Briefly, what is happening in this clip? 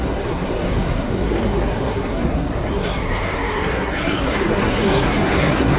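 Ocean surf washing in a steady, even rush of waves.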